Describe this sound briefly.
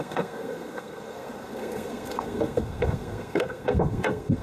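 Jeep Wrangler JL hood latches being unclipped and the hood lifted.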